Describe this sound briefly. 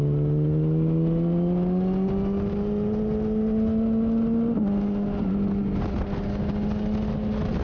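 Motorcycle engine running hard on a race track.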